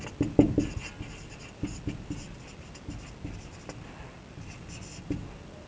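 Marker writing on a whiteboard: a faint run of short, irregular strokes and taps, busiest and loudest about half a second in, then sparser.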